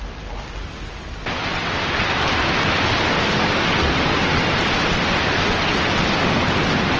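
Steady, heavy rain falling, coming in abruptly about a second in over a quieter low hum.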